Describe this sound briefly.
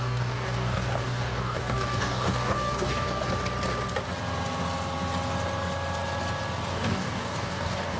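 Farm tractor engine running steadily while it drags a box blade with scarifier teeth over a gravel driveway, gravel scraping and crunching under the blade.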